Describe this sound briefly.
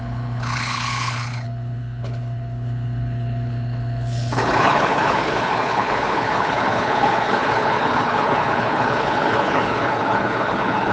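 Electric grain mill grinding wheat berries into flour.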